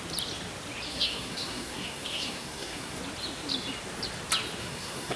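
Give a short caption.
Small birds chirping, many short, high, falling chirps scattered over a faint outdoor background.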